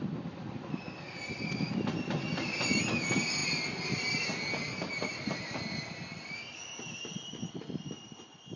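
JR Freight EF210 electric locomotive running light past, its wheels rumbling and clicking over rail joints. As it moves away, a high whine of several steady tones sounds, then fades near the end.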